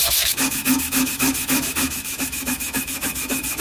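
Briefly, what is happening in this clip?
Hand sanding of the steel body of a 1930s Adriance adjustable wrench: sandpaper rubbed in rapid back-and-forth strokes over metal held in a vise.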